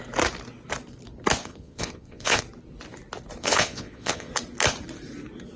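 Sharp snapping crackles, about one a second and five in all, with fainter crackles between, as the label and reflective coating is peeled and broken off a CD.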